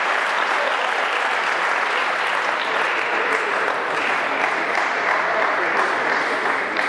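Spectators clapping steadily, with some voices mixed in.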